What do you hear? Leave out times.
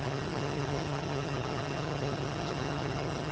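Su-34 fighter-bomber's twin turbofan jet engines in several cut-together stretches.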